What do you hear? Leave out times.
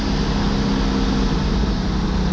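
Holden Commodore SSV's 6.0-litre LS2 V8 heard from inside the cabin through its X-Force cat-back exhaust with Varex bi-modal mufflers.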